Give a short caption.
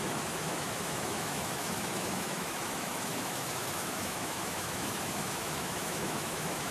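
Steady rain falling, an even, unbroken hiss of rain with no thunder or other sounds in it.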